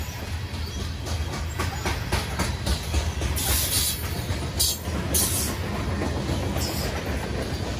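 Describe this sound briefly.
Loaded covered hopper cars of a grain train rolling past, a steady rumble of steel wheels on the rails with clickety-clack over the joints. There are a few brief high-pitched wheel squeals.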